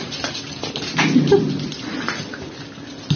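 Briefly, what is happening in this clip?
Several small poodles jostling around a petting hand: rustling fur, scuffling paws and scattered light clicks.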